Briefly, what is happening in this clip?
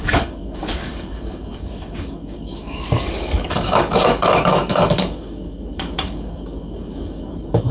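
Plastic and stainless-steel parts of a portable coffee maker's grinder being handled and taken apart.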